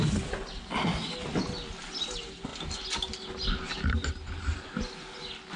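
Birds chirping, with a few dull thuds, the loudest about three and a half seconds in.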